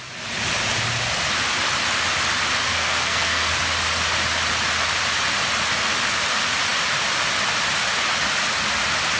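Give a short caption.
Creek water rushing over a small rocky cascade.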